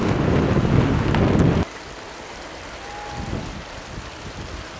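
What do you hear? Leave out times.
Wind buffeting the microphone.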